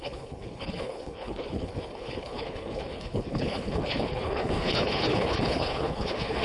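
Wind buffeting the microphone with water rushing along the hull of a Hobie Adventure Island sailing kayak under sail. It builds, loudest about four and a half seconds in.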